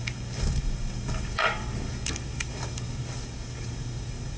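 Small hardware being handled: one sharp click about one and a half seconds in, then a few faint ticks, as a small screw is fitted through a Delrin plastic piece into an aluminium bracket.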